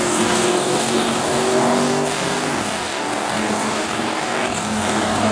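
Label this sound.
drag car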